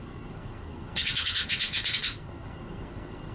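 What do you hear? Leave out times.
Eurasian tree sparrow chirping.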